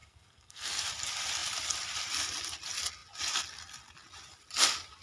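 Dry leafy branches rustling and crackling as brushwood is gathered up into an armful: a long stretch of rustling, then a few short, louder crunches near the end.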